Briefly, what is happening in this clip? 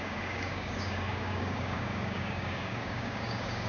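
Steady low rumble of distant traffic with a hum, and faint short bird chirps scattered through it.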